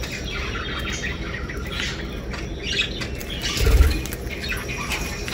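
Budgerigars pecking and picking through seeds with soft chirps, and a brief low thump about three and a half seconds in.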